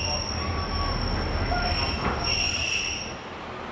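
Interior ride noise of a Class 142 Pacer diesel multiple unit: a steady low rumble from the running gear under a constant high whine, with wheel squeals coming and going at the start and again around the middle. The noise eases a little near the end.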